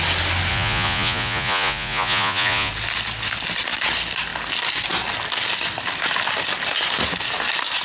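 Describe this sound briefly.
Plastic bag packaging crinkling and crackling as it is handled, cut with scissors and torn open by hand, with many irregular crackles throughout.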